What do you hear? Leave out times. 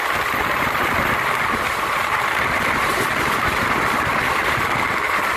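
Steady running noise of a moving passenger train, wheels on rails with wind.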